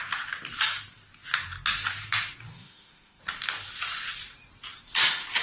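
A sheet of paper rustling and crackling as it is folded and creased by hand, in a string of short scrapes and crinkles. The sharpest crackle comes near the end.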